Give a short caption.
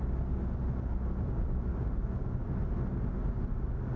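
Car driving steadily at road speed: a continuous low rumble of engine, tyres and wind noise.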